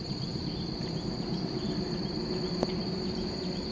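Insects droning at one steady high pitch, with a low rumble underneath and a single faint click near the end.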